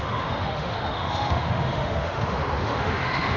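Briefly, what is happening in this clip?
Steady murmur of spectators' voices in a gym, with a few short knocks of a volleyball being hit or bounced.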